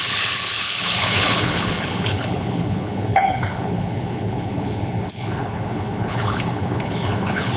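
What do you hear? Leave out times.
Water poured into a hot iron kadai of frying ridge gourd and potato.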